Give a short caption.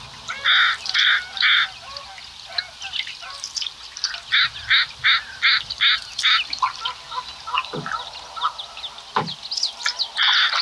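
Ducks calling in bouts of short, quickly repeated calls, several bouts one after another. A few soft knocks or drips come in between.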